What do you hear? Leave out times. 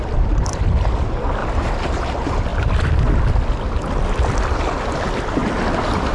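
Steady rushing of fast-flowing river water.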